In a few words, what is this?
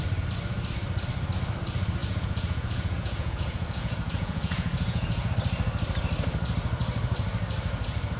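insects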